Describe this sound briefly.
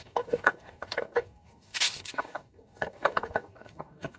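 Motorcycle roller chain clinking and rattling against the rear sprocket as it is handled and fitted by hand: a rapid, irregular run of sharp metallic clicks with a little ringing.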